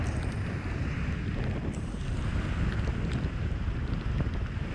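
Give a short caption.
Steady wind rushing over the microphone of a camera worn by a skier moving down the slope, with the hiss of skis sliding on snow.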